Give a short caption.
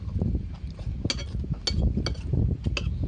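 Metal spoons clinking and scraping on china plates while rice is eaten.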